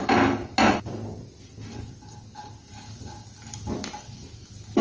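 A spatula knocking against a nonstick kadai: three sharp clacks in the first second, a quieter stretch, then a smaller knock and a loud one near the end.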